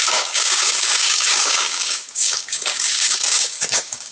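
Clear plastic packaging crinkling and crackling as it is handled and pulled open, in irregular bursts with a short lull near the end.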